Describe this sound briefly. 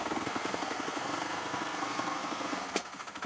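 Honda CRF450 single-cylinder four-stroke dirt bike engine running close up, its revs rising and falling a few times.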